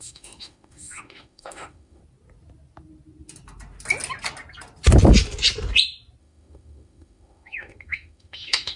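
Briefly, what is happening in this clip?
Budgerigars chirping and chattering in short, scattered bursts, with two louder bumps.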